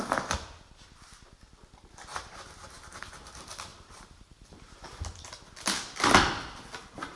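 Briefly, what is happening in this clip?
A cardboard shipping carton being opened with a knife.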